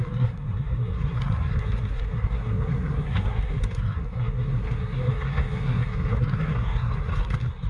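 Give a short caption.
Steady low rumble of wind buffeting a camera microphone and tyres on wet pavement while riding along a bike lane, with city traffic mixed in.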